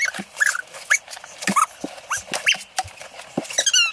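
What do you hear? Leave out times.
Footsteps crunching through deep snow, mixed with whimpering, groaning vocal sounds.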